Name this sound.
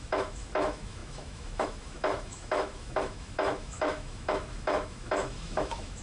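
vacuum pump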